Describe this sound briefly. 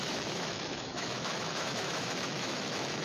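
Freight train of coal hopper cars rolling past close by, a loud, steady rumble and rattle of steel wheels on the rails.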